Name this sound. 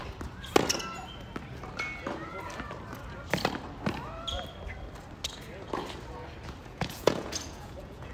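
tennis ball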